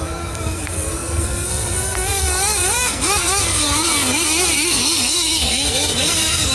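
Traxxas Jato 3.3's small two-stroke nitro engine buzzing as the RC car drives. Its pitch rises and falls again and again with the throttle, growing louder and swinging faster from about two and a half seconds in.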